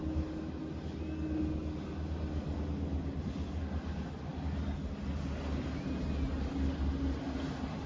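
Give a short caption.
Motorboat engines running as boats pass at speed: a steady engine drone over a constant low rumble, its pitch drifting up and down as the boats come by.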